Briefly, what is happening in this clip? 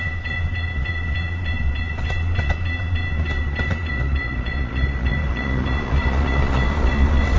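Metra commuter train rolling past: wheels clicking over rail joints as the double-deck cars go by.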